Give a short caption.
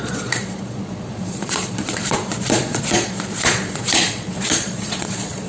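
Trading cards from a freshly opened booster pack being flicked and laid down one at a time.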